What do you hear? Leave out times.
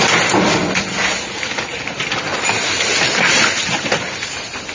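Long-handled rake scraping and dragging across a dry, sandy dirt floor in irregular strokes.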